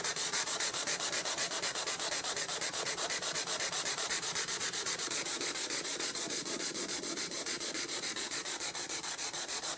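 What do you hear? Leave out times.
Scotch-Brite abrasive pad scrubbed quickly back and forth over a rusted steel saw blade, rubbing off surface rust: a fast, even scratching hiss.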